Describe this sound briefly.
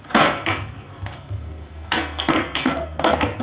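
Hard plastic toys knocking and clattering against each other and a plastic storage box.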